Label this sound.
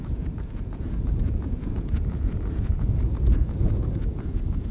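running footsteps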